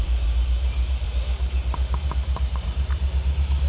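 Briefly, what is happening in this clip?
Freight train of open-top hopper cars rolling past at close range: a steady heavy rumble with a fast, even clatter of wheels on the rails.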